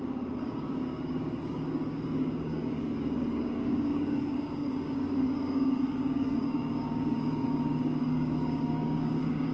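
Rousselet Robatel DRC50 vertical-axis decanter centrifuge spinning up on a variable-frequency drive, its belt-driven stainless bowl and 7.5 hp motor giving a steady hum with a faint whine. The pitch creeps slowly upward as the bowl accelerates through the middle of its ramp, between about 700 and 1300 RPM.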